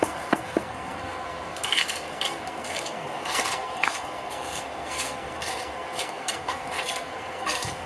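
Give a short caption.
A steady rushing noise with scattered taps.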